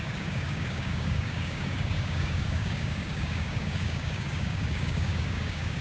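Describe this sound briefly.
A boat's engine running steadily under way, a constant low drone with a hiss of water and air over it.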